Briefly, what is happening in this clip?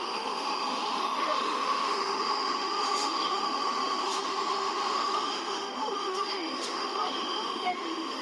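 Steady bus interior running noise, heard as played back through a TV speaker.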